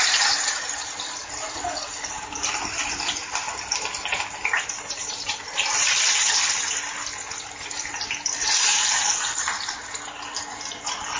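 Masala-coated rohu fish pieces sizzling in hot oil in a frying pan. The sizzle surges loudly four times as each new piece is laid in, and keeps up a steady hiss in between.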